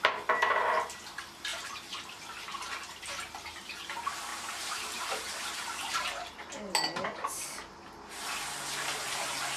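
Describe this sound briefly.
Dishes, glasses and cutlery clinking and clattering as they are handled at a kitchen sink.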